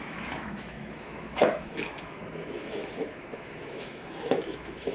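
A few scattered knocks and scrapes of a dish being pushed across a hardwood floor, the sharpest knock about one and a half seconds in.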